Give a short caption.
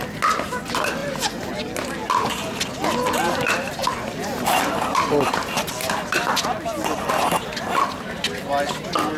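Pickleball rallies.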